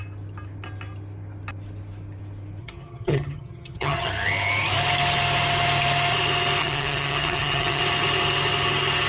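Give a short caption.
A few soft clicks and a knock.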